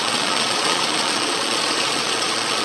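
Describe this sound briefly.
Atlas metal lathe running steadily under power: a continuous mechanical whir from its drive and gearing, with several steady tones held throughout.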